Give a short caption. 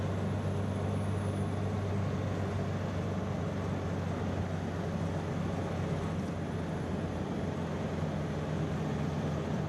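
Steady engine drone and road noise of a passenger truck on the move, heard from its open back, with a constant low hum and no changes in pace.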